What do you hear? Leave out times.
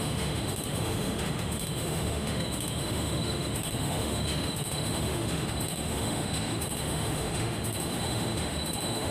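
Automatic folder gluer and box-forming machine running steadily: an even mechanical rumble of its belts and rollers.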